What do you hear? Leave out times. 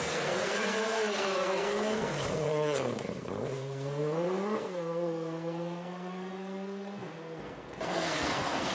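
Rally cars driven hard on a tarmac special stage. Engine pitch climbs and drops again and again through gear changes and throttle lifts as each car comes through the bends. The sound changes abruptly several times, as one car gives way to the next.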